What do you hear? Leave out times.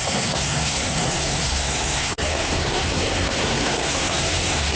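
Sliced onions sizzling in oil in a frying pan, with scattered small ticks and pops as they fry.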